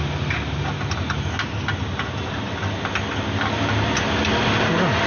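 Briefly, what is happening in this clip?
Scattered light metallic clicks and taps as a car's transmission is handled and worked into place by hand.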